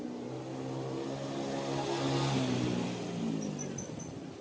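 A motor vehicle driving past, its engine hum and tyre hiss swelling to a peak about halfway through and then fading away.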